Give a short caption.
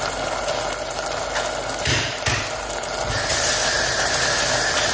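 Steady hiss and hum of a pot of onions and tomatoes cooking on a gas hob.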